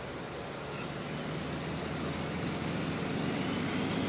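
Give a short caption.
Digitised Jouef model draisine running along model railway track while pushing a wagon, its motor and wheels giving a steady running hum. The low hum shifts in pitch a few times, and a faint high whine slowly rises and falls as the speed changes.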